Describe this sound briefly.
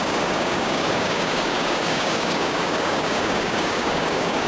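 Steady rush of surf and breaking waves in choppy inlet water, with wind buffeting the microphone; the noise swells briefly now and then as waves break.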